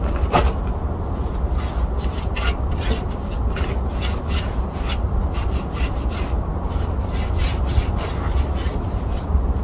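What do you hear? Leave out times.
Paintbrush stroking wood stain onto rough OSB board.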